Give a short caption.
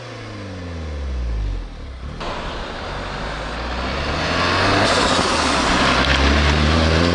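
Tuned 300 hp Mini Cooper S R56's turbocharged four-cylinder engine and exhaust.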